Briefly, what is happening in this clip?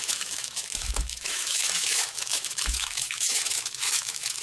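Foil trading-card pack wrappers crinkling and tearing as packs are ripped open and handled, a busy, ragged rustle that runs on without pause. Occasional low thumps come through under the rustle.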